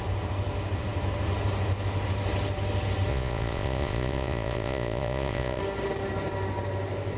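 Multiple diesel-electric locomotives, led by G543, hauling a loaded grain train past at close range: a steady, loud low engine drone with a higher whine held over it.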